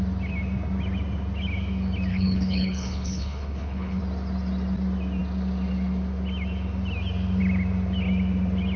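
Bird chirps in two scattered runs, about half a second in and again near the end, over a steady low hum.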